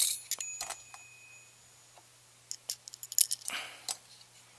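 Small metal disc spring washers clicking and clinking as they slide off a screwdriver shaft into the nut holes of a finned motorcycle-type cylinder head. One clink near the start rings on for about a second; more scattered clicks follow in the second half.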